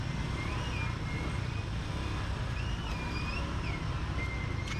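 Busy street traffic outside a market: a steady low rumble of engines and road noise, with faint sliding higher tones over it.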